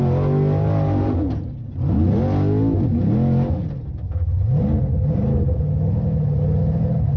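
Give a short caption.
Formula Offroad buggy's engine revving hard in repeated bursts.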